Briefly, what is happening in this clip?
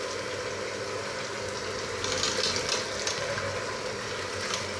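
Electric hand mixer running steadily with its beaters in a steel pot of liquid mixture, the motor giving an even whine, broken by several short bursts of loud rattling as the beaters knock against the pot.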